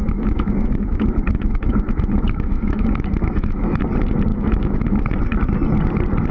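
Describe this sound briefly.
Surly Moonlander fat-bike rolling over snow, heard close up from a camera on the bike: a continuous loud rumble with many small crunches and rattling clicks.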